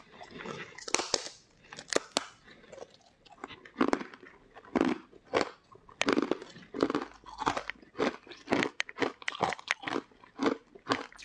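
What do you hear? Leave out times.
Close-miked biting and chewing of a crisp green powder-coated food.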